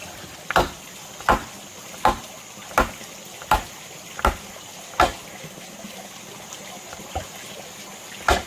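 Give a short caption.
Hammer blows on the top of a wooden stake, driving it into the ground.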